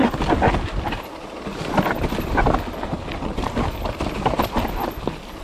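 Mountain bike rolling over a rough trail: an irregular clatter of knocks and rattles from the bike over rocks and roots.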